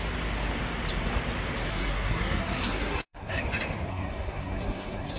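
Outdoor ambience: a steady low rumble and hiss with short, high bird chirps every second or so. The sound drops out for an instant a little past halfway, and a quick cluster of chirps comes near the end.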